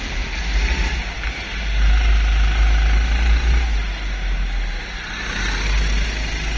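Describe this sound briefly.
Racing vehicle engine revving up and down again and again, its pitch rising and falling, over a heavy low rumble.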